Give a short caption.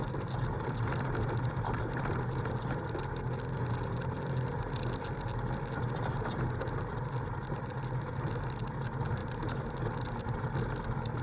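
Polaris RZR side-by-side's engine running steadily under way on a dirt road, with scattered knocks and rattles from the rough gravel surface.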